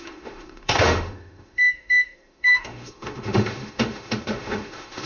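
A microwave door is shut with a loud bang, then the keypad gives three short beeps as the heating time is set. After that come the knocks and rustling of a small freezer being opened and a frozen food box being handled.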